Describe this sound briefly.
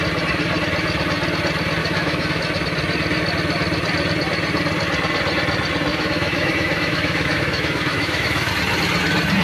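An engine idling steadily, a constant low hum.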